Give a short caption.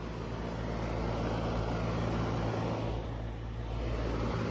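Outdoor heat pump condenser units running in cool mode: a steady low compressor hum under the rush of the condenser fan.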